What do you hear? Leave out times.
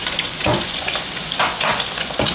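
Dough rings (pontshkes, Hanukkah doughnuts) deep-frying in a pan of hot oil: steady sizzling full of small crackles, with scattered louder pops.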